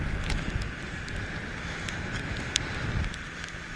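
Strong wind rumbling on the microphone aboard an inflatable motor boat running across choppy water, with scattered sharp ticks.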